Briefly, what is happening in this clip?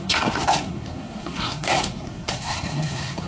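A thick book being opened and its pages flipped by hand: several quick paper flaps and rustles.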